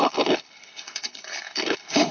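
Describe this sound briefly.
Light metal clatter.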